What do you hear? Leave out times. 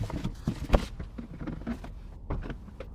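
Irregular knocks, clatters and thumps of tools and plastic oil containers being handled and packed away.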